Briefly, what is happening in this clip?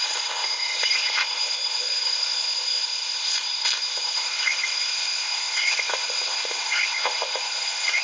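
Voxelab Proxima resin 3D printer starting its print.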